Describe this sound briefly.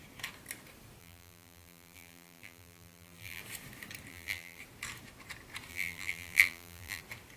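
Small items and packaging being handled by hand: scattered clicks, taps and rustles in short clusters with quiet gaps.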